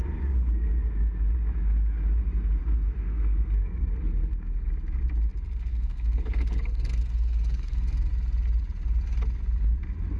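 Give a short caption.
ATV engine running under throttle on a dirt trail, with a heavy low rumble.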